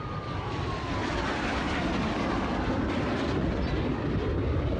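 Formation of four fighter jets passing overhead: jet engine noise swells over the first two seconds and then holds loud, with a whine that drops in pitch during the first second as they go by.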